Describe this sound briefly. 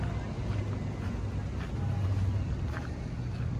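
A steady low motor drone, like an engine heard at a distance, with faint light clicks scattered over it.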